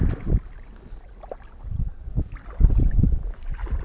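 Wind buffeting the microphone outdoors: irregular low rumbling gusts, loudest near the end.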